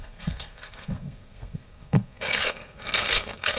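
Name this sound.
crinkly sheet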